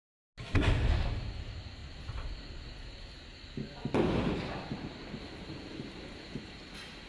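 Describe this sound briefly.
A 5-inch aerial firework shell.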